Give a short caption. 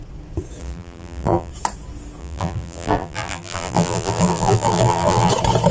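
Wire whisk beating brownie batter in a glass bowl.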